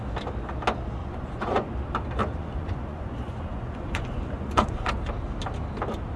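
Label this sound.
trunk lock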